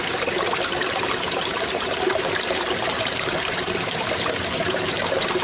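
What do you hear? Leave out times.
Small spring-fed headwater creek trickling and burbling over rocks, a steady running-water sound.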